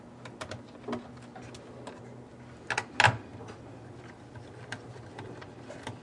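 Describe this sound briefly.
Scattered light clicks and ticks of a small screwdriver turning out screws from a plastic laptop chassis, with hands handling the parts.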